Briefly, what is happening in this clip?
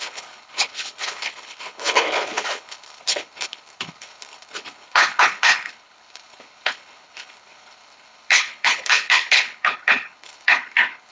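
Wooden knocking and clattering as bamboo slats are fitted and tapped into place with a wooden mallet.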